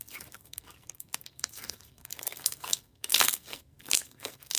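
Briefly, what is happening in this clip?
Clear glue-based slime with jelly cubes, fishbowl beads and pom-poms being squished and stretched by hand, giving irregular crunchy clicks and pops.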